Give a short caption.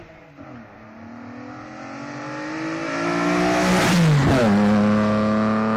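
Reliant Scimitar driving past: its engine note climbs and grows louder as it accelerates toward the microphone.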